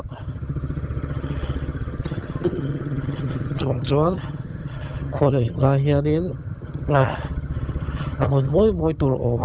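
TVS Ronin's single-cylinder engine running steadily at low road speed, a continuous low hum under the rider's intermittent voice.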